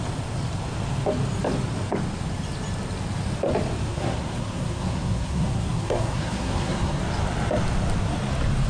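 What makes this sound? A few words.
construction work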